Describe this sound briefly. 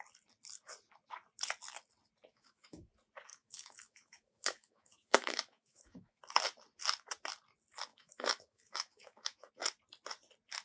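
Chewing and crunching of crisp food close to the microphone: a dense, irregular run of crackly bites and mouth clicks.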